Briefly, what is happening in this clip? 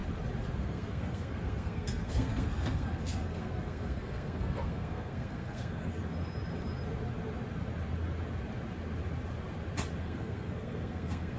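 Mercedes-Benz Citaro Facelift city bus under way: a steady low engine and road rumble.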